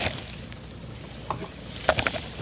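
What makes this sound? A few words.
fishing tackle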